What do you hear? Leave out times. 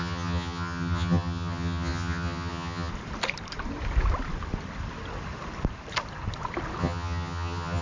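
Kayak paddle strokes splashing in river water.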